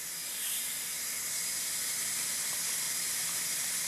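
Steady hiss of compressed shop air rushing through a venturi-type oil extractor as it draws vacuum, used here to suck diesel through a new fuel filter to prime it.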